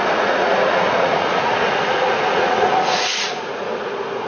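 Newag Impuls 36WEa electric multiple unit running past and moving away, a steady rumble of wheels on rail with a faint whine. A brief sharp hiss about three seconds in, after which the sound drops as the tail of the train goes by.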